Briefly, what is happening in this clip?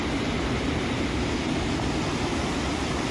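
Brule River waterfall: white water roaring steadily, heard close and loud.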